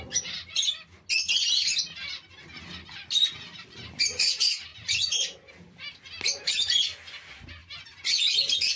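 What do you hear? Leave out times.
Zebra finches bathing in a shallow water dish: bursts of wing-fluttering and splashing come and go, with the flock calling repeatedly in short high calls.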